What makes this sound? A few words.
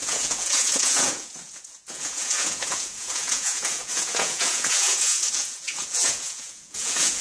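bubble wrap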